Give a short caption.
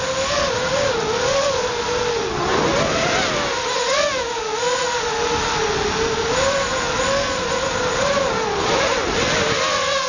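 A Misfit 210 FPV racing quadcopter's Cobra 2204 2300kv brushless motors spinning DAL 5045 tri-blade propellers, heard from the GoPro on the quad.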